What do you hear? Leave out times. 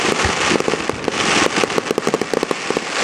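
Fireworks display.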